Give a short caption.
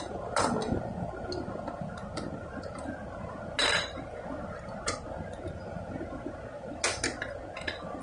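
Irregular clicks and clacks of a First Gear die-cast toy front-loader garbage truck's arms, forks and bin being worked by hand, with a few louder clacks among them.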